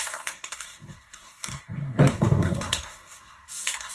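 Aerosol spray-paint can hissing in short bursts, with clicks and clacks from the can being handled, and a sharper knock about two seconds in.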